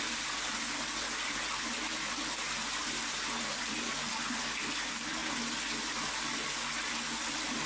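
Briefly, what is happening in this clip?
A stream of water pouring steadily into a koi tank, splashing on the surface.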